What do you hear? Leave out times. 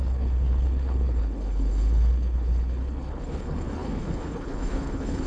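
Car driving along a road.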